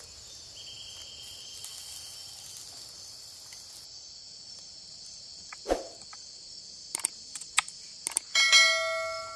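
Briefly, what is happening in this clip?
Steady shrill insect chorus, cicadas or crickets.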